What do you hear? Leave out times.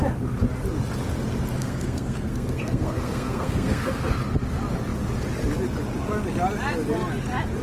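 Wind on the microphone and water along the hull of a schooner under sail, a steady low rumble, with brief indistinct voices now and then.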